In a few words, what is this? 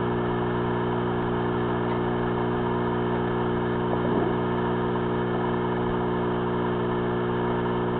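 hum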